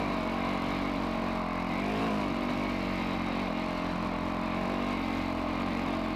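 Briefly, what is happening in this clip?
Dirt bike engine heard up close from on board while riding a dirt trail, running hard with its pitch dipping and rising again several times as the throttle closes and opens.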